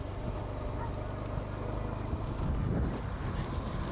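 Steady motor-vehicle engine and road noise, swelling briefly about three seconds in.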